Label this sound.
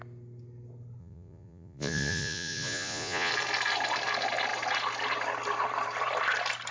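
faucet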